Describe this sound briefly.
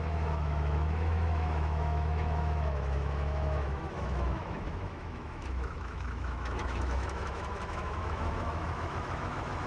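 Tractor engine running steadily under load while pulling a chisel plow.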